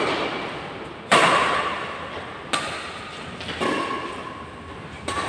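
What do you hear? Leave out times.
Badminton rackets hitting a shuttlecock back and forth in a rally.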